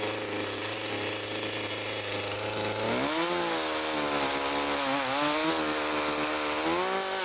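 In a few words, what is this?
chainsaw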